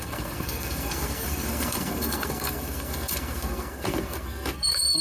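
Steady low hum with a faint hiss from a 12-volt audio amplifier left switched on with its mic volume turned up, broken by a few light clicks. A brief high chirp sounds near the end.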